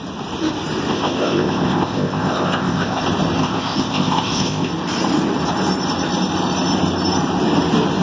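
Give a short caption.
Loaded tank cars of a freight train rolling past slowly in reverse, their steel wheels rumbling and knocking over the rail joints.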